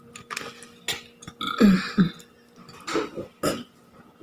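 A person burping: a few short, low belches with a falling pitch, the first pair about two seconds in and more a second later, after a full meal. Faint clicks come before them.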